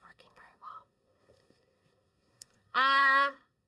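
A woman's voice making breathy, whispered noises for about a second, then a pause, then one short held vocal sound on a single flat pitch about three seconds in.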